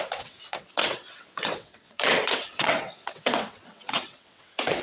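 Footsteps going down a stone staircase: a steady run of quick thuds, about three steps a second.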